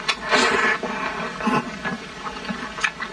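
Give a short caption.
Close-miked eating.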